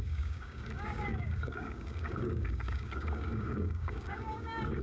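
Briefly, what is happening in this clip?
Coastal rowing boat under way at race pace.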